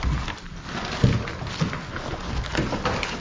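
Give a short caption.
A litter of five-week-old puppies eating from a feeding bowl and scrambling about on puppy pads. The sound is a string of irregular small smacks, clicks and scuffs, with a few soft thumps.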